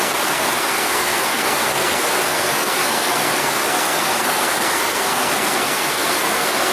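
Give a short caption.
Steady sound of rain, an even hiss at a constant level.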